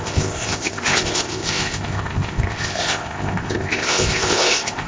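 Noodle broth bubbling and spattering in a wok as it simmers, with small crackles and pops throughout; cabbage leaves are tipped onto the noodles partway through, and the bubbling grows louder about four seconds in.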